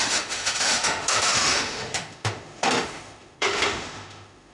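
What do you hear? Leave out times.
Dishes and cutlery being handled in a kitchen: scattered clinks and knocks of crockery and utensils.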